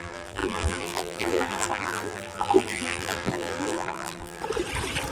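Water trickling and dripping around a kayak on a lake, with a few small knocks and light splashes.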